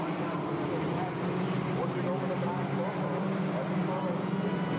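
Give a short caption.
A pack of Fox-body Ford Mustang mini stock race cars running at race speed around a short oval.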